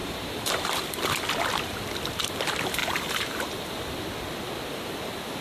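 A hooked trout splashing at the water's surface as it is played in on a fly rod, a run of irregular splashes in the first few seconds, over the steady rush of a mountain creek.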